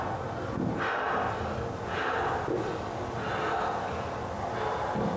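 A man breathing out hard in rhythm with his dumbbell curls: about five effortful exhalations, a little over a second apart.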